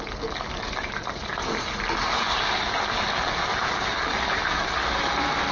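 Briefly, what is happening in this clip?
Fish pieces shallow-frying in hot oil in a wok, a steady sizzle with crackles and spatula scrapes as the pieces are turned.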